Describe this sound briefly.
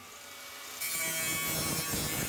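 Angle grinder with an abrasive disc cutting into the rusted sheet-steel cargo floor pan, the motor whining under load.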